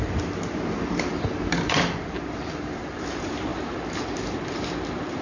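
A small cardboard box being cut open with scissors and handled, with faint clicks and rustles and one loud crackle about one and a half seconds in, over a steady low hum.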